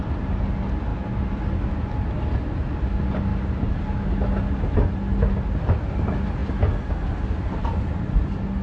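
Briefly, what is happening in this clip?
Escalator machinery running with a steady rumbling hum while it is ridden down, amid shopping-mall crowd chatter.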